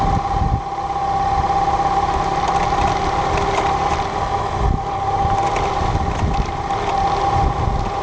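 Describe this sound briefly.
BMW GS adventure motorcycle engine running at a steady low speed, heard up close from a mount on the bike. Uneven low rumble and thumps from the rough gravel track run underneath.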